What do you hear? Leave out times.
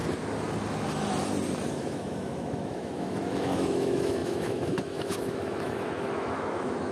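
Motorcycle running at a steady cruising speed on the road, its engine hum steady under wind rushing over the microphone.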